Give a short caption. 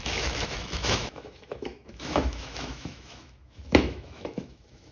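Plastic bag rustling and gear being handled and packed into a duffel bag, in stretches of rustling broken by a few sharp knocks.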